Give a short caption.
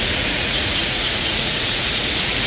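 Forest ambience: a steady high hiss, like rain on leaves.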